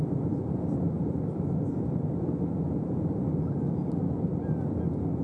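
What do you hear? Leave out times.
Airbus A321 cabin noise in flight, heard from a window seat over the wing: a steady low rumble of the jet engines and airflow, unchanging throughout.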